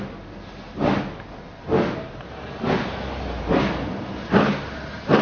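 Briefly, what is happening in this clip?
LSWR Beattie well tank 30587 steam locomotive working hard as it gets a train moving on a steep gradient.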